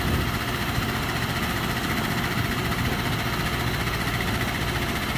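A heavy engine running steadily at idle, with an even noise throughout that does not change.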